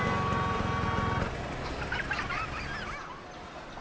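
A vehicle horn sounding steadily for about a second and a half over traffic rumble, after which the traffic noise carries on and gradually fades.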